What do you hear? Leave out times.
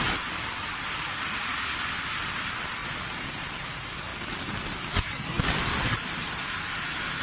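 4 kW laser cutting head cutting 12 mm stainless steel sheet: a steady hiss of the assist-gas jet blowing through the nozzle and the cut.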